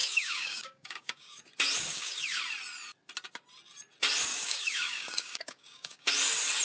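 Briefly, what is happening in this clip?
Electric compound miter saw cutting wooden boards into short pieces.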